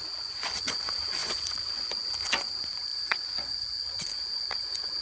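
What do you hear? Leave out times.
A steady high-pitched insect chorus, with scattered clicks and crunches of footsteps on gravel and shell.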